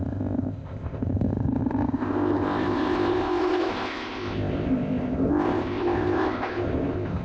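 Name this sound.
ATV engine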